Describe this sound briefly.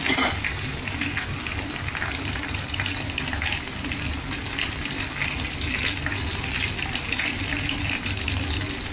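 Milkfish (bangus) fillets deep-frying in a pan of foaming hot oil: a steady sizzle with a constant crackle of small pops, the fish close to done.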